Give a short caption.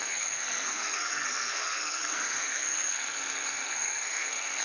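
Two handheld electric polishers with round buffing pads whining steadily as they buff a red oxide cement floor.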